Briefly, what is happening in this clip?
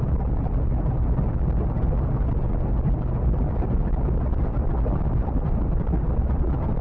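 Steady low rumble of wind and tyre noise from a vehicle cruising at highway speed, with a constant low engine hum underneath, picked up by a dashcam's microphone.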